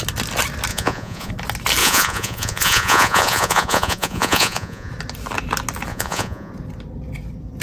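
Foil wrapper of a Disney Lorcana booster pack being torn open and crinkled by hand, the crinkling loudest from about one and a half to four and a half seconds in. It then thins to a few faint clicks as the cards are slid out, and goes quiet near the end.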